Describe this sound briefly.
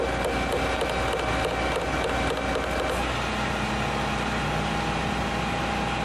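Flatbed tow truck's engine running steadily.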